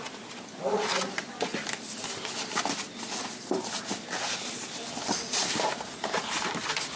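Sheets of paper being handled and shuffled by hand: faint rustling with scattered light clicks and taps.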